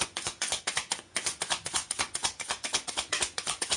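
Deck of divination cards being shuffled by hand: a rapid, even run of soft card clicks, about ten a second.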